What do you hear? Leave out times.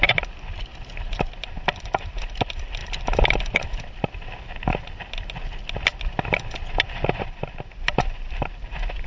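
Mountain bike riding down a rough dirt and stone singletrack: continuous tyre noise on the ground and irregular clicking and rattling of the bike over bumps, with several louder, rougher bursts.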